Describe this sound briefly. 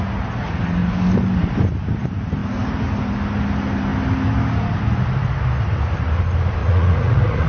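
Road traffic.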